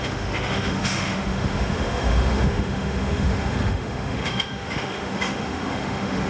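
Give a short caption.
A steady hum of workshop machinery, with a few light metal-on-metal clinks as a custom bush is set up and pressed into an engine-mount housing on a hydraulic shop press.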